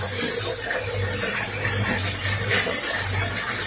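Kitchen faucet running a thin steady stream into a stainless-steel sink, with a low hum underneath.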